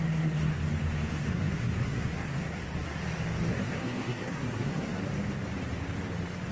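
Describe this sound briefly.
Off-road 4x4's engine running hard under load, its pitch rising and falling with the throttle.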